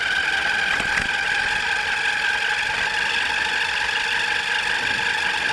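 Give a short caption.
Radio-controlled touring car's motor and drivetrain whining at a steady high pitch while it drives on tarmac, picked up by a camera mounted on the car itself.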